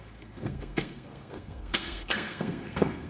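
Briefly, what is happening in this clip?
Aluminium LED-panel mounting frame rails being snapped together with their click system: half a dozen sharp clicks and light knocks at uneven intervals.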